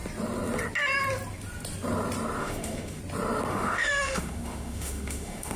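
Cats mating, with a male mounted on a female in heat: drawn-out meowing calls, loudest a little over half a second in and again about three seconds later, with quieter cries between.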